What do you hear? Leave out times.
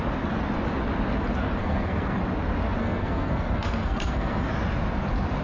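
Steady outdoor city background: a low rumble and hiss.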